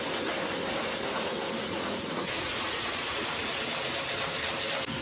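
Pet blow dryer running steadily, its hose nozzle blowing warm air: a constant rushing hiss with a faint high whine. The tone shifts slightly about two and a half seconds in and back about two seconds later.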